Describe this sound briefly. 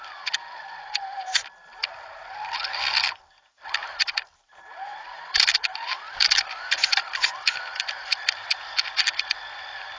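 Traxxas TRX-4 Sport RC crawler driving over dry leaves, heard from a camera on the truck: a steady electric motor and gear whine that rises and falls in pitch, with constant crackling and clattering from leaves under the tyres and the rattling chassis.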